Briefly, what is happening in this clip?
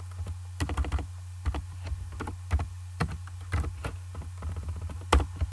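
Typing on a computer keyboard: irregular key clicks, singly and in short quick runs, over a steady low hum.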